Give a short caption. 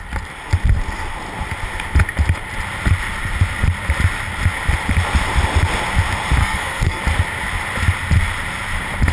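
Skis scraping and chattering over choppy, tracked-up snow during a fast downhill ski run, with irregular thumps as the skis hit bumps and a rush of wind on the microphone.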